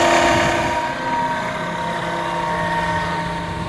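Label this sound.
model helicopter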